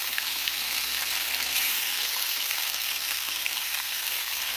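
Hilsa steaks shallow-frying in hot oil in a kadai: a steady sizzle with fine crackle.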